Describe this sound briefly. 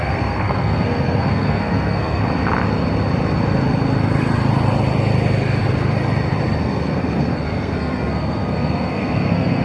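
Steady background traffic noise.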